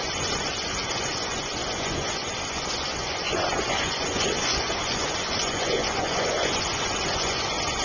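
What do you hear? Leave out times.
Stream water rushing steadily, slowly growing louder.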